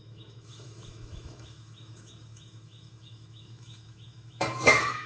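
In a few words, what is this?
bowl and wok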